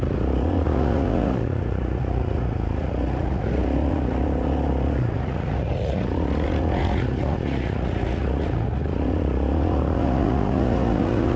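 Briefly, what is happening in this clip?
Race ATV engine running hard over a rough woods trail, revving up and down repeatedly as the throttle is worked.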